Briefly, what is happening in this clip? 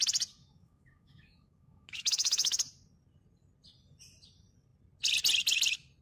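Javan fulvetta (wergan Jawa) singing.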